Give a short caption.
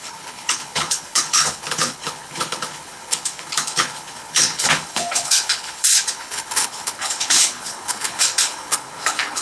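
Irregular light clicks and taps of small metal tools and laptop parts being picked up, set down and fitted while a Samsung R710 laptop motherboard is being reassembled.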